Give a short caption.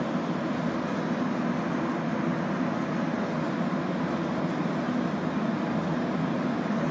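Montreal Metro Azur rubber-tyred train heard from inside the car, running steadily through the tunnel between stations. It makes a steady rumble with a low hum.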